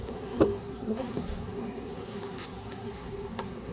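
A car's rear hatch being unlatched and lifted: one sharp click about half a second in, then a few light knocks, over a faint steady hum.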